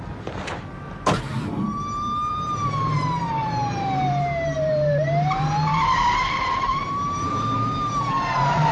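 Police car siren wailing slowly, its pitch falling and then rising again, over a car engine running. A single sharp knock comes just before the siren starts, about a second in.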